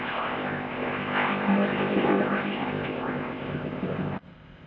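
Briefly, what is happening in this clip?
Jet engines of a formation flypast, the Airbus A380 airliner with the Red Arrows' BAE Hawk jets, making a loud, steady rushing roar.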